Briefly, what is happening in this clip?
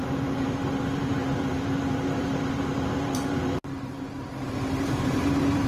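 SANY SY135C crawler excavator's diesel engine running at a steady drone as it digs, with scattered knocks as it works the dirt.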